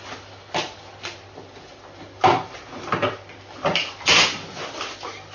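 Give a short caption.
Cling film pulled off the roll, stretched over a metal baking tray and pressed down onto pastry cream: crinkling plastic with a few sharp crackles and snaps.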